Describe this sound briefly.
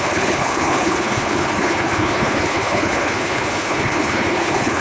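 Rice-milling machinery running: a loud, steady mechanical din.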